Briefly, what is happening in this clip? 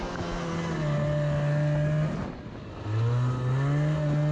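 Yamaha Enticer snowmobile's two-stroke engine revving hard and working under load on a steep climb.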